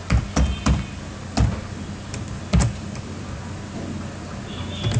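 Computer keyboard typing: about half a dozen separate keystroke clicks at an uneven pace, mostly in the first three seconds.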